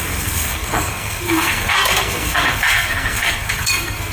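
Dishes and cutlery clinking: a string of separate sharp clinks of spoons against plates and metal cooking pots, starting about one and a half seconds in.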